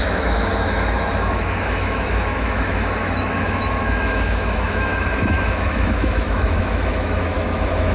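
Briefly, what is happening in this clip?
Heavy-haulage tractor unit's diesel engine running at low speed under load, pulling a multi-axle trailer with a 225-tonne transformer: a steady low rumble.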